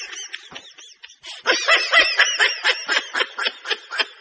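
Snickering laughter in quick short breathy bursts, about four to five a second, faint at first and louder from about one and a half seconds in.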